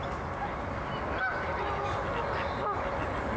Soundscapes > Nature
A morning recording at Wolseley Nature Reserve, Staffordshire. Zoom H6 Studio, Mono. XY Mics.